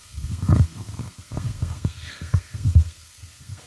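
Irregular low thuds and rumble from a handheld phone microphone carried at a walk, the knocks of footsteps and handling.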